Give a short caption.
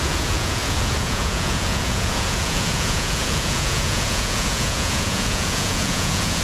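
Powerful jungle waterfall and the white-water rapids below it, rushing in a steady, loud wash of water noise with a deep rumble underneath.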